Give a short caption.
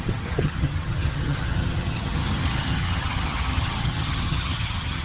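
Street ambience with wind buffeting the microphone in an uneven low rumble.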